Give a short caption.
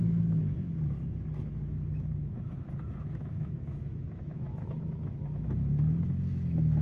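1985 Honda Civic Wonder's four-cylinder engine heard from inside the cabin while driving.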